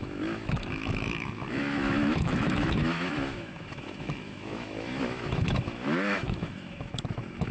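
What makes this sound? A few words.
dirt bike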